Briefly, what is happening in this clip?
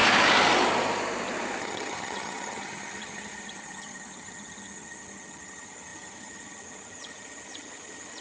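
Heavy road vehicles passing close by, heard as two swells of engine and tyre noise. The first swell carries a high steady whine that dips slightly in pitch as the vehicle goes past.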